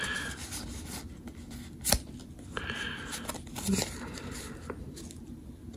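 Pokémon trading cards sliding and rubbing against each other as a stack is handled and flipped through: faint scratchy swishes, with a light click about two seconds in and a soft knock a couple of seconds later.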